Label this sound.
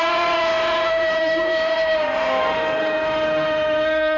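commentator shout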